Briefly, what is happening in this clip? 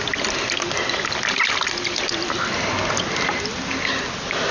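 Wet splashing and squelching of hands working in shallow muddy water, grabbing stinging catfish. Scattered sharp clicks and knocks of handling throughout.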